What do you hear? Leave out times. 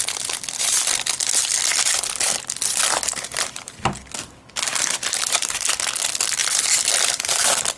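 Foil wrappers of 2024 Topps Series 2 baseball card packs crinkling and tearing as the packs are ripped open and handled, in irregular spells with short pauses.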